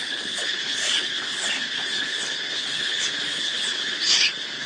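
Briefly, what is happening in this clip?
Steady outdoor insect chorus, a continuous two-toned drone, with short high squeaks.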